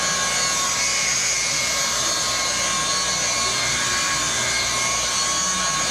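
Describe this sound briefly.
Electric rotary buffer running steadily while polishing a boat's metal-flake gelcoat finish: a constant motor whine over the hiss of the pad.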